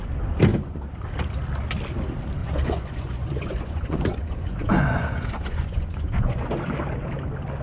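Small metal boat knocking several times as it is handled against rocks, over a steady low rumble of wind on the microphone and moving water.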